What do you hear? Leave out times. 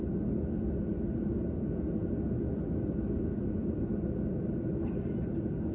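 Steady cabin noise of an Airbus A330-300 in flight after takeoff, heard inside the cabin beside the wing: a loud, even, low roar of the jet engines and rushing air, with a faint steady high whine on top.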